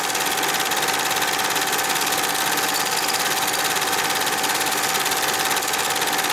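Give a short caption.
Super 8 film projector running steadily, its motor and film mechanism making an even whirring hum with a few constant tones.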